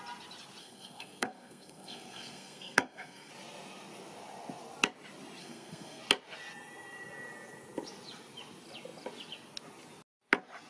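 A knife chopping raw chicken feet on a wooden chopping block: about five sharp chops, a second or two apart.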